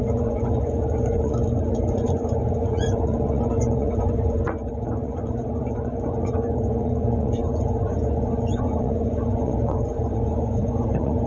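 Fishing boat's engine running steadily: a constant low drone with a steady hum, with a few light clicks and knocks from work on deck.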